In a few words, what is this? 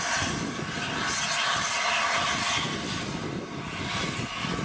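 train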